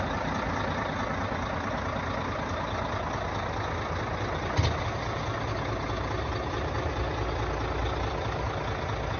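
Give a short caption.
Heavy diesel truck engine idling steadily on a Mercedes-Benz Actros suction and jetting truck.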